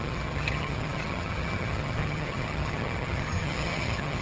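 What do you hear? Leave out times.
Steady wind and water noise around a kayak.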